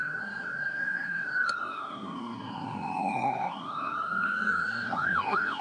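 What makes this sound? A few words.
siren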